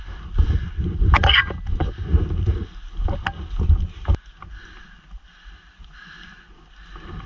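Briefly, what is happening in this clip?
Handling noise from a body-worn action camera as its wearer moves over ground thick with dry leaves: dense, uneven low thumps and knocks from steps and gear jostling.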